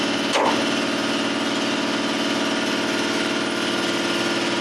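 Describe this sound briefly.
A steady machine hum runs underneath about a dozen sharp clicks and clanks from tools and parts being handled on the sheet-metal body tub. They come singly and in small clusters.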